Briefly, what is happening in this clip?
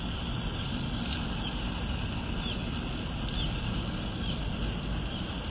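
Outdoor background.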